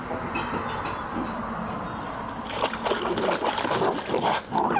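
A steady rushing background noise, then, from about halfway in, irregular splashing and sloshing as a puppy scrambles into a shallow plastic paddling pool of water.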